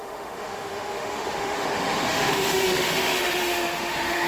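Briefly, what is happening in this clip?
Locomotive-hauled PKP Intercity passenger train passing along the platform, its wheels running on the rails.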